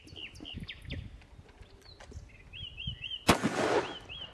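Two shots from an Allen & Thurber .32 calibre percussion pepperbox revolver, about a second apart in the second half, each trailing off in an echo. Birds chirp over and over throughout.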